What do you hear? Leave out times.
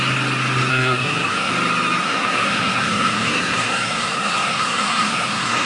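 Volkswagen 2.5-litre five-cylinder TDI diesel running hard under load.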